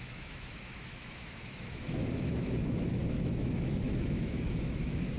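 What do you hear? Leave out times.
Heavy rain falling steadily, with thunder.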